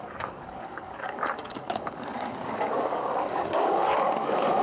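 Skateboard wheels rolling on concrete in a skatepark bowl, with a few sharp clicks and knocks in the first half. The rolling grows louder around the fourth second.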